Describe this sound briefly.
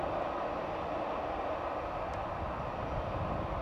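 Aircraft engines running with a steady rushing noise and low rumble, slowly getting quieter.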